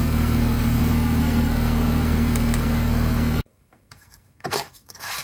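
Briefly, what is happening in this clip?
Audi 3.0 TDI EA897 V6 diesel idling, heard from inside the cabin as a steady low hum with a held tone, the engine warming up to working temperature.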